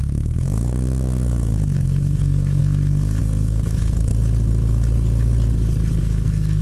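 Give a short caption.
The 1959 Triumph TR3A's four-cylinder engine running at low revs as the car is driven slowly.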